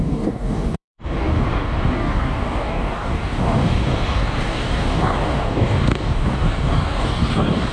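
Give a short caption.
Wind buffeting the camera microphone on a moving bicycle: a steady, loud rumbling rush.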